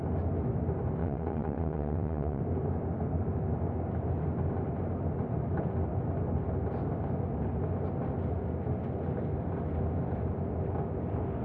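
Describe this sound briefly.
Steady engine and road noise inside the cabin of a moving bus, a constant low rumble cruising along a straight road.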